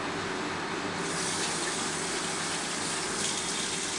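Water being poured into a pot of cooking dal and vegetables: a steady pour that turns brighter and hissier about a second in.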